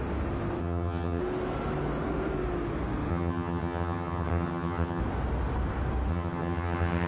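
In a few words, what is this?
traffic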